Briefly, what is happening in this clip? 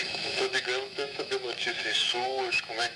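Answering-machine beep.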